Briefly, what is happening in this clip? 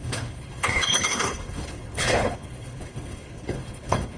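Wooden spoon stirring a honey-soy sauce in a metal wok, scraping and knocking against the pan several separate times.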